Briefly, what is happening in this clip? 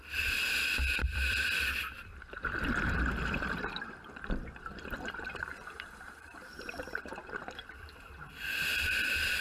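Underwater scuba breathing through a regulator.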